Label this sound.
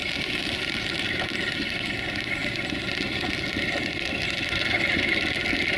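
diesel locomotive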